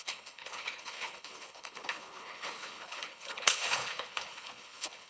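Plastic casing of a Sony CFD-112 CD radio cassette player clicking and rattling as its front cover is worked loose, with one sharp click a little past halfway.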